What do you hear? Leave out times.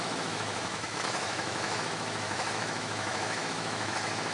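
Chevy 350 small-block V8 in a Farmall H tractor running roughly through tall open exhaust stacks on its first start after sitting for years, with a lot of popping. It runs very poorly, which the owner thinks sounds timing-related or like a valve down.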